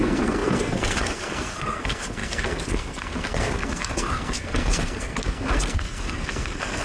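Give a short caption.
Norco Sight mountain bike ridden fast down a dirt forest trail: tyre noise on dirt and roots, the bike rattling over bumps and wind rushing on the camera.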